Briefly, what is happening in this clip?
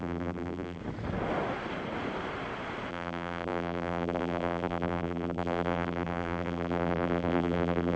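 Airflow buffeting a camera microphone in paraglider flight: a steady rushing rumble and hiss that swells louder and eases off several times.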